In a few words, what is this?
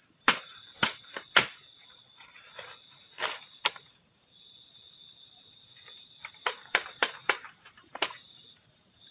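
snapping bamboo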